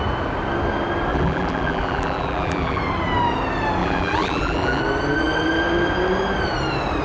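Emergency vehicle siren wailing. Its pitch falls slowly, sweeps quickly back up about four seconds in, then slowly rises and falls again, over a steady background rumble.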